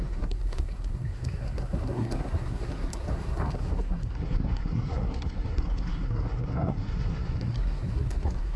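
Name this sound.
wind noise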